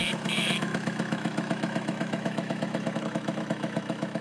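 Scooter engine idling with a fast, even putt-putt pulse, after two short high beeps near the start.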